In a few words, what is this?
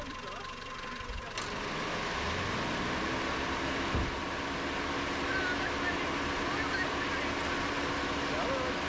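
engine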